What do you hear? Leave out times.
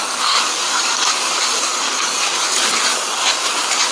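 Steady outdoor hiss with scattered light clicks and rustles from a phone being handled.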